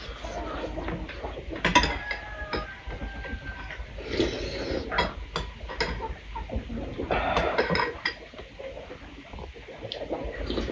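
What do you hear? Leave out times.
A rooster crowing.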